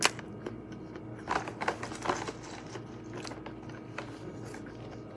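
Light clicks and crackles of fingers picking at and peeling a small snack, with some chewing, over a faint steady hum.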